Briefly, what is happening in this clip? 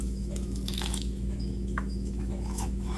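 A person bites into a crunchy fried chicken drumstick coated in sweet and spicy sauce.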